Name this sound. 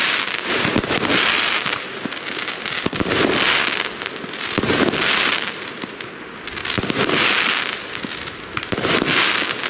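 firework battery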